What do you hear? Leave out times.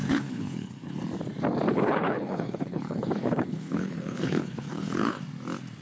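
2013 KTM 250 SX-F motocross bike's four-stroke single-cylinder engine revving up and down as it is ridden, the pitch rising and falling repeatedly.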